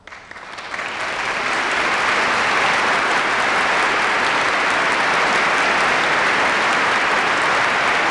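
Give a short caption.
Large concert-hall audience applauding.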